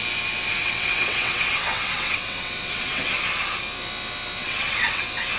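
Corded electric hair edger buzzing steadily with a high whine as it runs over a close-shaved scalp, trimming the last stubble.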